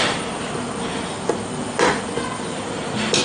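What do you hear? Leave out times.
Irregular sharp clicks and light knocks of a large electrolytic capacitor being pressed and worked by hand into its mounting on an amplifier's circuit board.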